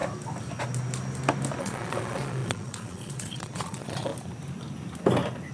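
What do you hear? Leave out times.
Gas burner running under a wok of heating cooking oil, a steady low background noise. Scattered light clicks and a few sharper kitchen knocks break over it.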